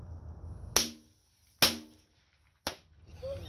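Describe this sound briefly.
Small stick firecrackers exploding.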